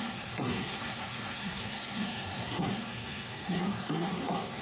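Cabbage and mixed vegetables sizzling in a frying pan as they are stir-fried, with a wooden spatula knocking and scraping against the pan about six times.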